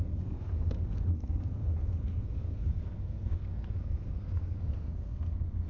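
Steady low rumble of wind buffeting the microphone, mixed with road noise, while riding an electric scooter.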